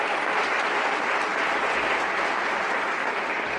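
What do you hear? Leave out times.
Audience applauding in a hall, steady.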